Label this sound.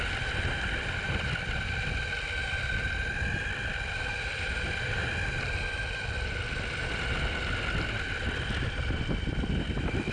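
electric skateboard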